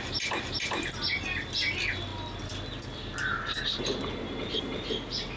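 Small metal spoon clinking lightly against a steel cup as sesame oil is spooned out, a few scattered clinks, with birds chirping in the background.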